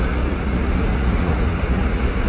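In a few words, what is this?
motorcycle ride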